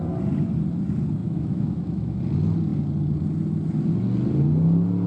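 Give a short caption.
Engine of a lifted old Ford mud-bogging pickup, revving up and falling back repeatedly as it churns through mud and water.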